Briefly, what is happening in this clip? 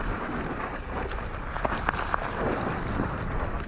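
E-mountain bike riding down a dirt trail strewn with dry leaves: knobbly tyres rolling over dirt and leaves, the bike rattling with frequent sharp clicks over bumps, and wind buffeting the microphone.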